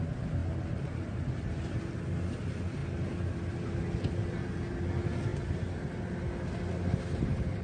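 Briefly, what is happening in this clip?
Sailing yacht's inboard diesel engine running steadily as the boat motors out of harbour, a constant low hum with a little wind on the microphone.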